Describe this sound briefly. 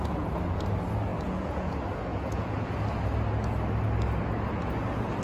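City street traffic: a motor vehicle's engine running close by, a steady low hum over the wash of road noise.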